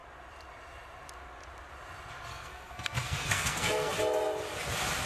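CSX freight train's lead diesel locomotives approaching and passing close, their engine and wheel rumble growing steadily louder and heavier from about two and a half seconds in. A short horn chord sounds about three and a half seconds in.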